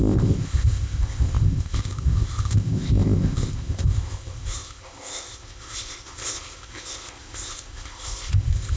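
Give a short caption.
Footsteps walking through grass.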